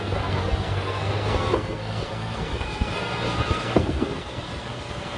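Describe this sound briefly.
Farm tractor's diesel engine running steadily under load as it drags a disc harrow through wet, muddy soil, its pitch wavering slightly.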